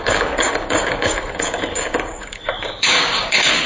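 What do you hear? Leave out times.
Screwdriver backing self-tapping screws out of a plastic fuel tank to free the fuel tap.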